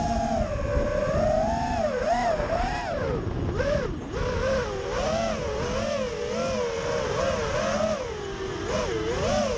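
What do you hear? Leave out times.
FPV racing quadcopter's brushless motors whining, the pitch constantly rising and falling with the throttle, over a steady rushing hiss.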